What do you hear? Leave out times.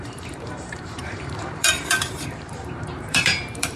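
A cooking utensil knocking and clinking against a stainless-steel pan of fish stew, in separate sharp strikes scattered irregularly, over a steady low background hum.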